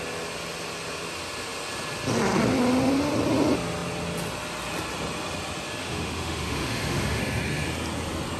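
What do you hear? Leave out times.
Dyson 360 Vis Nav robot vacuum running, its suction fan and brush bar making a steady whirring noise as it drives over debris.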